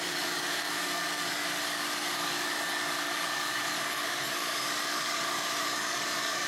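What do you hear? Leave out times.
Router spindle cutting a rotating wooden blank down to a round cylinder, about a millimetre per pass, with the dust extraction running.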